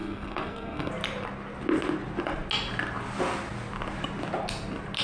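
Close-miked mouth sounds of someone chewing baked clay: irregular sharp crunches and clicks, a few per second, over a steady low hum.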